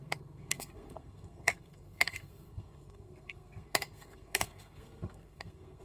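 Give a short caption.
A man eating braised pork hock with a spoon: a scatter of sharp clicking smacks, about eight of them, over a low steady hum.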